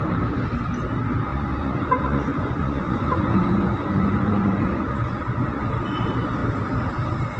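Steady mechanical din of container-port machinery at work: the diesel engines of a harbour crane and a container truck running, with a constant whine, a couple of light clicks, and a short knock near the end.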